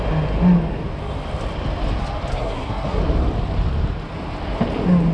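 A mountain bike riding a downhill dirt trail: a steady low wind rumble on the camera microphone with the noise and rattle of the bike over rough ground.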